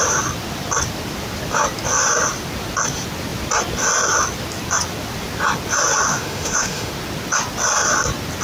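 Black felt-tip marker drawing short lines on paper. Faint scratchy strokes about a third of a second long come every second or so, with short sharp taps between them.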